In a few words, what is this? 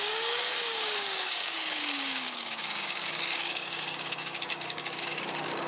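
angle grinder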